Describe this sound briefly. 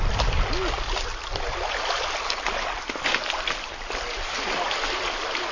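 Small waves lapping and splashing against rocks along a stony lake shore.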